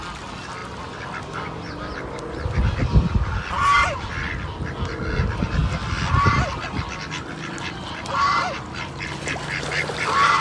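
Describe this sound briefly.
Domestic geese honking.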